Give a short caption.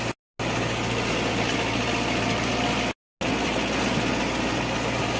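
Diesel engine of a VST Shakti MT 270 Viraat compact tractor running steadily while it drives a rotary tiller through the soil. The sound breaks off into brief silences many times, at the cuts between clips.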